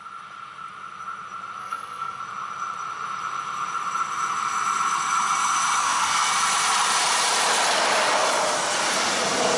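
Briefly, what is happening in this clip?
Electric passenger trains passing close on an electrified line. A double-deck regional train approaches with a steady high whine, growing louder until it runs past with rolling wheel-on-rail noise.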